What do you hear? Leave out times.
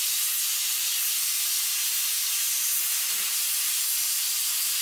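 GEP-2 hot-air plastic welding gun blowing a steady hiss of hot air as it welds a polyethylene filler strip into a barrel seam. A steady low hum runs underneath.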